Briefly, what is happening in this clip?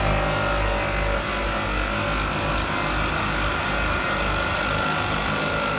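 Two Hypervolt handheld percussion massagers running at their highest setting, level 3, hammering on a patient's back muscles. A steady motor whir with a low rapid pulsing that shifts as the heads press into the muscle.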